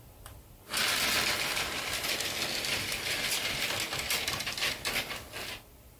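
HO scale model train running past, its wheels clicking and clattering on the track for about five seconds, starting about half a second in and stopping fairly suddenly near the end.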